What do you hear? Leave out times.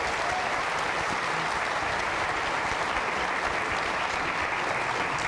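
An audience in a large hall applauding, steady and sustained, after a short talk ends.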